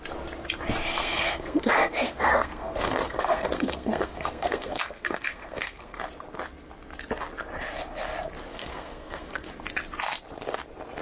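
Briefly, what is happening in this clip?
Crisp pani puri shells crunching as they are bitten and chewed, with sharp little cracks as the hollow fried shells are broken open by hand.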